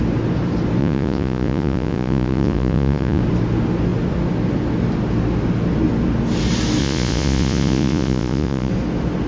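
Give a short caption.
Taiwan Railway EMU3000 electric multiple unit standing at the platform with its doors closed, its onboard equipment humming steadily.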